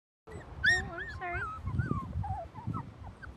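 Three-week-old Siberian Husky puppies whimpering: a run of short, high, wavering squeals starting about half a second in, the first the loudest, tapering into fainter whines.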